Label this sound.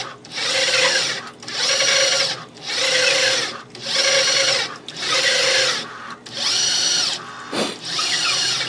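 scanner motor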